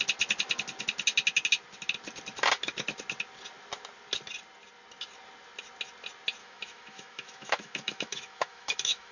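Kitchen knife chopping onion on a wooden cutting board: quick strokes several times a second for about two seconds, then scattered single knocks of the blade on the board, the loudest about two and a half seconds in.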